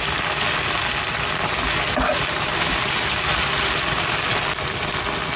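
Grasshoppers and chilies frying in a steel wok, sizzling steadily while a metal spatula stirs them. One sharp knock about one and a half seconds in stands out above the sizzle.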